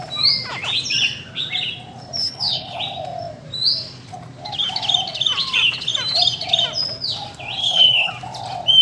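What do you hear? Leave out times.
Caged laughingthrushes singing long, varied runs of loud whistled phrases.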